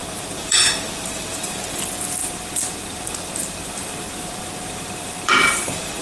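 Two sharp metal clinks about four and a half seconds apart, each ringing briefly, of a metal spoon knocking against a stainless steel bowl, with a few faint soft taps between and a faint steady hum behind.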